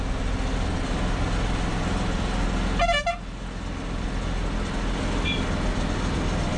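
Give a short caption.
A truck's diesel engine labouring steadily uphill, heard from inside the cab.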